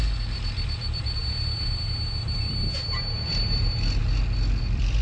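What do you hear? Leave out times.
Caterpillar mini excavator's diesel engine running steadily with a low drone.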